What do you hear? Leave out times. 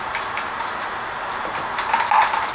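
Acrylic pour paint being stirred by hand in a cup, the stirrer scraping and tapping against the cup's sides.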